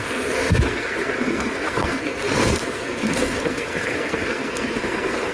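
Steady rush of running water, with a few short knocks and a rustle as a wire-mesh cage trap and its plastic tarp cover are handled. The sharpest click comes about two seconds in.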